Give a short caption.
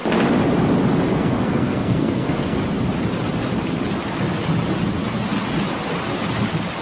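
Heavy rain pouring steadily in a thunderstorm, with a deep rumble of thunder underneath.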